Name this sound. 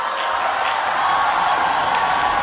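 audience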